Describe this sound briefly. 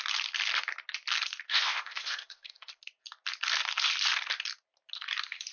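Cardboard blind box being opened by hand, its flaps and inner card pulled and torn.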